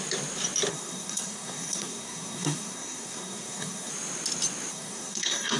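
Scattered small metallic clicks and taps of a screwdriver working the retainer clips on a master cylinder's lid, with a louder pair of clicks near the end.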